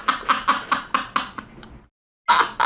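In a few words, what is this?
laughter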